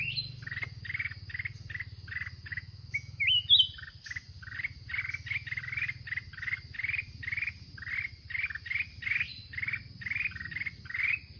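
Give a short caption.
Black-crested bulbuls calling.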